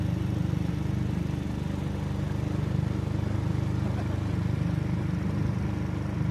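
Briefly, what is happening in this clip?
Small boat's gasoline motor running steadily at idle speed, a low even hum.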